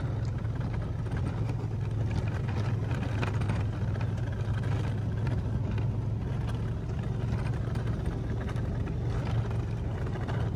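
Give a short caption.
Kawasaki Mule utility vehicle's engine running steadily under load while it pushes snow with its front plow, a low even drone with scattered faint clicks and rattles.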